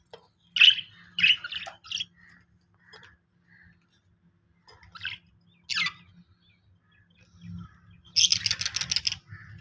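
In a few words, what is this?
budgerigar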